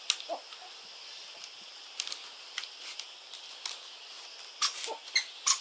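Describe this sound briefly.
Split-bamboo strips clicking and rustling as they are woven by hand into a mat, with irregular sharp clicks and ticks scattered through.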